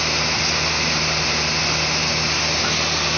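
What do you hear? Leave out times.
Steady low mechanical hum, like a machine running.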